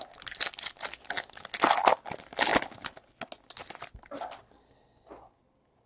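The wrapper of a 2017 Panini Chronicles baseball card pack being torn open and crinkled by hand: a dense, irregular crackling that stops about four and a half seconds in.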